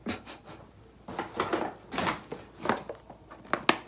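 Brown paper meal-kit bag rustling and crinkling in short irregular bursts as it is handled and lifted.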